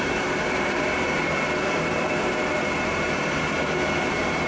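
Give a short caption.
Robot vacuum cleaner running: a steady whir of its motor and brushes with a thin high whine over a low hum.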